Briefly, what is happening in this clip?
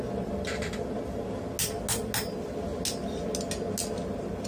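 Scattered sharp, ringing clinks of a hammer and steel tools striking hot steel on a steel swage block and anvil during hand forging, about a dozen irregular blows in small groups, over a steady background noise.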